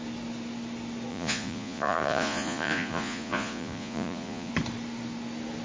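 Small hard clicks and clatters of makeup compacts and a brush being handled, a cluster of them about one and a half to three and a half seconds in and one more click about four and a half seconds in, over a steady low hum.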